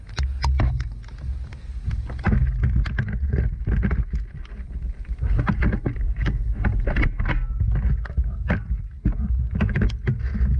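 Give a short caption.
Heavy rain with wind buffeting the microphone: a deep rumble under dense, irregular taps of raindrops striking close to the microphone.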